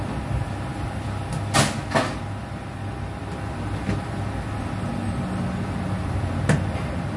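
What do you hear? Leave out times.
Plastic engine undercover beneath a car being unfastened by hand: a few sharp clicks and knocks of its clips and fasteners over a steady low hum.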